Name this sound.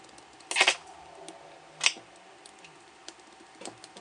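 screwdriver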